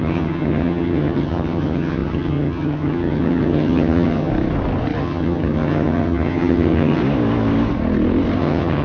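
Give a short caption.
Off-road dirt bike engine heard from on board, revving up and down continuously as the rider works the throttle on a rough trail.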